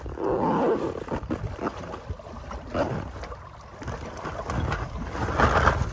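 Wind rumbling on the microphone while small waves lap and splash against shoreline rocks, swelling louder about half a second in and again near the end.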